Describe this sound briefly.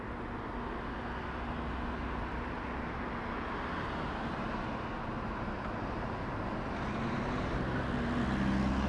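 Diesel tractor-trailer hauling a shipping container on a chassis drives past in city traffic, with engine drone and tyre noise.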